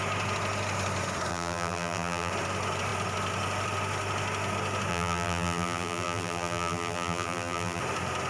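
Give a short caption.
Tractor-driven wheat threshing machine running steadily at working speed, a loud continuous engine and machine hum, while grain pours from its outlet chute.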